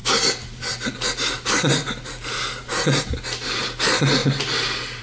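A man stifling laughter: a few short breathy chuckles and exhalations, roughly a second apart, some falling in pitch.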